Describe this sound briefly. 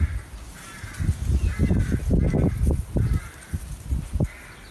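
A bird calling repeatedly.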